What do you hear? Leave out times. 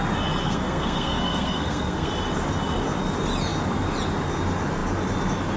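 Steady low background hum.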